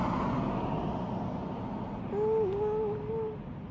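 A steady rushing background noise, with a short closed-mouth hummed vocal sound, like an 'mm-hmm', held for about a second just past the middle.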